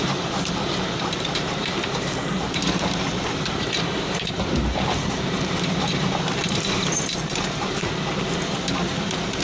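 Cabin noise of a 2006 Jeep Commander driving slowly over a rutted dirt trail: a steady low engine and tyre drone with frequent light clicks and jingling rattles inside the cabin.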